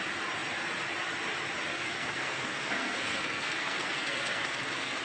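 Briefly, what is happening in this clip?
Orange grading machine running: its roller conveyors carry and turn oranges along the lanes, making a steady, loud mechanical noise.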